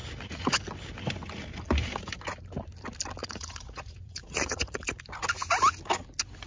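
Mouth and eating sounds close to the microphone: wet smacks and clicks scattered throughout, with a cluster of louder smacks about four and a half to five and a half seconds in.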